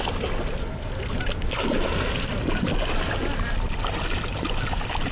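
Water splashing at the surface as a bass takes a topwater Whopper Plopper lure and thrashes on the line while it is reeled in, over wind rumble on the microphone.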